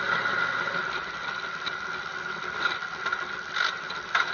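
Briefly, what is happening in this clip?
Yamaha V Star 650's air-cooled V-twin running while the motorcycle rides along, heard faintly with road noise.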